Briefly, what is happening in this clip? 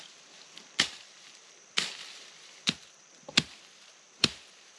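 Steady chopping with a hand blade, cutting brush and scrub stems in a field.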